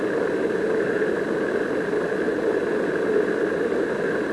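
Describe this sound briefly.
Steady, muffled rush of river current heard underwater by a submerged camera.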